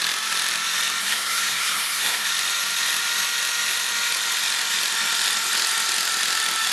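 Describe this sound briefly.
Corded electric drill running steadily with a small wheel in its chuck, scuffing the bare cast aluminium of an intake manifold to prep it for wrinkle paint. The motor whines at an even pitch over the hiss of the wheel on the metal.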